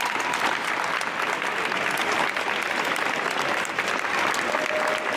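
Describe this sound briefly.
Audience applauding: many hands clapping, dense and steady.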